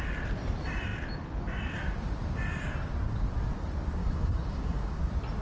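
A crow cawing four times in about three seconds, harsh evenly spaced calls, over a steady low rumble.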